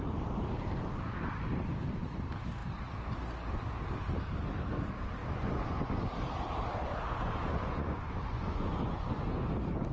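Wind buffeting the microphone of a rider-mounted camera while cycling, a steady, deep rumble that covers most other sound.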